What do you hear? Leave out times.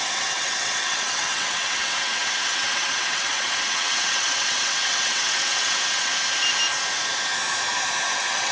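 Heat gun blowing steadily, warming a chainsaw crankcase so its bearing bore expands to take a tight crankshaft bearing.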